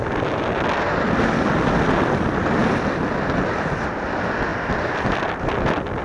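Rushing wind buffeting the microphone of a skier's camera during a downhill run, mixed with the hiss and scrape of skis on packed snow. The noise is loud and steady throughout.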